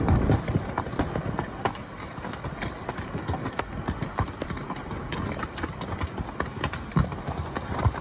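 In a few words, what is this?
horse hooves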